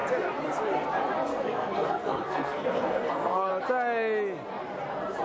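Crowd chatter: many people talking at once in a large hall. One voice stands out briefly about three and a half seconds in.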